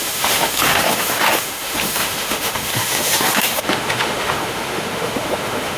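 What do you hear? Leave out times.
A stream of water flowing steadily.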